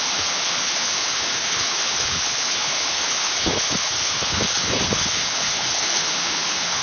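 Ryko SoftGloss Maxx 3 in-bay car wash running its touch-free cycle, water jets spraying a car in a steady hiss, with a few low irregular thumps from about three and a half seconds in.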